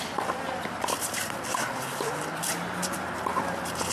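Tennis ball struck by a racket and bouncing on a hard court during a groundstroke rally: a string of sharp pops, with shoe scuffs and footsteps between shots.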